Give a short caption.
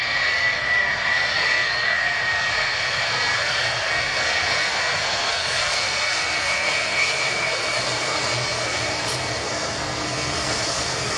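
Boeing 757-300 jet airliner's engines whining steadily as it rolls along the runway after landing, with a high-pitched fan tone.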